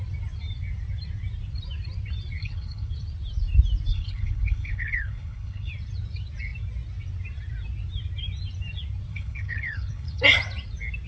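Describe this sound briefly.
Several small birds chirping, with many short downward-sliding chirps scattered throughout, over a steady low rumble.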